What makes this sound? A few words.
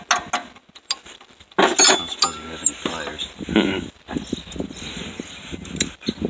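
ratcheting wrench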